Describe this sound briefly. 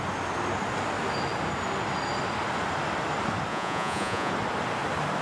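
Narrow-body jet airliner's engines running as it slows on the runway after landing, a steady rush of noise.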